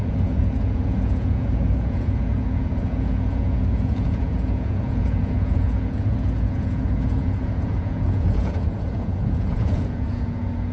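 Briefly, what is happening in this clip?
Steady drone of an intercity coach's engine and tyres, heard from inside the cab while cruising on a highway, with a faint steady whine and a few light knocks.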